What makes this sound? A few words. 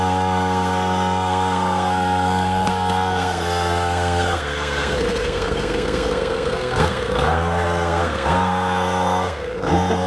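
dirt bike engine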